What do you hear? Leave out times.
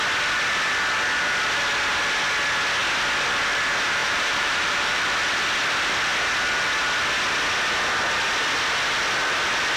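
Electric motor and pusher propeller of a Caipirinha 2 flying-wing drone in cruise, heard from its onboard camera: a steady whine of a few close tones that drift slightly in pitch, over heavy wind rush.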